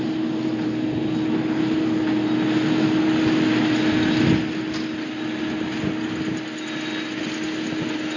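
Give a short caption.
New Holland T6.175 tractor engine running steadily under load while it pulls a New Holland BB940 large square baler through hay, with the baler's machinery clattering over the engine's hum.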